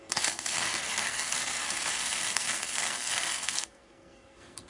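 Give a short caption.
Electric arc welding on steel, the arc crackling and hissing in runs.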